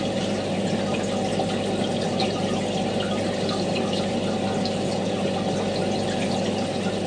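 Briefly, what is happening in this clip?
Aquarium aeration: water bubbling and trickling over a steady low hum.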